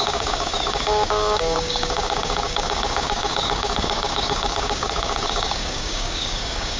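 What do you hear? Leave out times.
A camera's autofocus motor hunting to re-focus.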